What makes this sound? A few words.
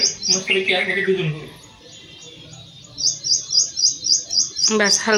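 bird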